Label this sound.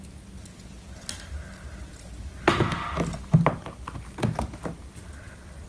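kitten paws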